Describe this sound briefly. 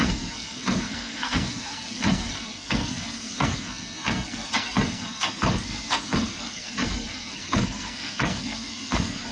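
Footfalls thudding on a Fitnord treadmill's belt in a steady, even rhythm, with the treadmill running underneath.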